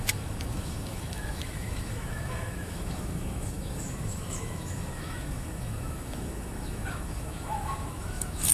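Outdoor village ambience: birds calling faintly over a steady low rumble, with a brief sharp noise about eight and a half seconds in.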